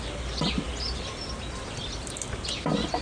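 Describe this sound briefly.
A kitchen knife cutting and peeling fresh broccoli stems in the hand.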